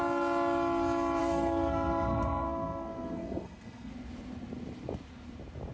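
Diesel locomotive 2054's multi-note air horn holds a steady chord for the road level crossing, then cuts off about three and a half seconds in. The train's rumble carries on under and after it as the locomotives and coal wagons roll past.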